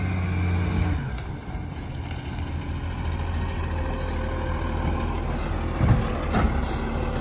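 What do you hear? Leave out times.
Side-loader garbage truck's diesel engine running as it stops and starts along the kerb collecting wheelie bins, with its hydraulic lifting arm working.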